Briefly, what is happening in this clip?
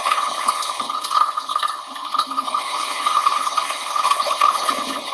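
Coffee machine running: a steady hiss with frequent short gurgling bubbles.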